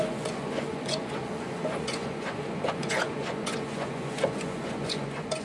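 Wooden pestle and metal spoon knocking and clinking against an earthenware mortar as sliced bamboo shoots and herbs are tossed together, irregular sharp clicks a few times a second. A steady hum runs underneath.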